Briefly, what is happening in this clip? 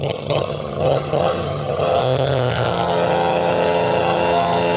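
Ported Homelite Super XL Auto two-stroke chainsaw cutting into a log under load, its pitch wavering as it bogs and recovers in the cut.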